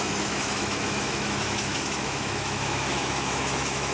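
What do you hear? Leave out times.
Heavy diesel engines of crawler excavators and a Caterpillar D5K bulldozer running together as they dig and push soil.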